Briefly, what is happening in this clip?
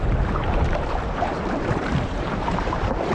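Sea kayak being paddled through choppy water: paddle blades splashing with each stroke and water rushing and slapping against the hull, with wind buffeting the microphone.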